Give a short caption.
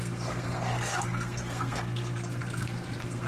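A metal spoon stirring thick chocolate rice porridge in a pot: wet, sloppy liquid sounds with scattered clicks and scrapes of the spoon against the pan, over a steady low hum.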